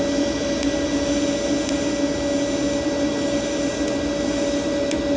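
YesWelder Firstess MP200 lift-TIG arc burning on 1/8 inch steel plate: a steady hiss over a steady hum, with a few sharp ticks.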